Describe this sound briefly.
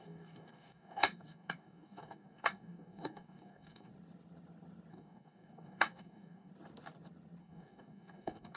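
A knife slicing soft, over-ripe sweet persimmons on a plastic cutting board: scattered light clicks and taps of the blade against the board, with a few sharper knocks.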